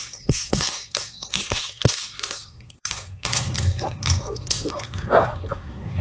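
Plastic crackling and crinkling as the red plastic tamper seal is torn off around the lid of a honey jar, a run of sharp crackles followed by denser rustling.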